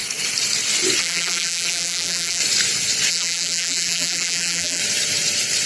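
Masala-coated fish pieces sizzling and crackling in hot oil in a nonstick frying pan as more pieces are laid in. The sizzle gets louder for a moment a little after three seconds in, when another piece goes into the oil.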